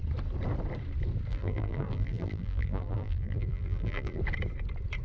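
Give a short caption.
Steady, heavy wind noise on the microphone, a low rumble, over water rushing and splashing along the hull of a small sailing dinghy under way.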